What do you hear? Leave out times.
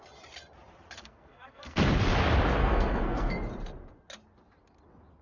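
Clanks and knocks of a WW2 Soviet artillery gun being worked by its crew.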